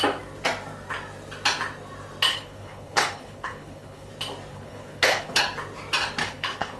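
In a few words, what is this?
dough patting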